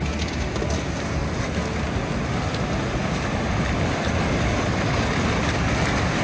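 Ocean surf washing up the beach, with wind on the microphone, a steady rushing noise that grows slowly louder.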